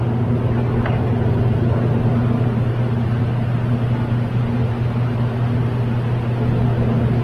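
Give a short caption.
A steady machine hum: a low electric drone with an even rushing noise over it.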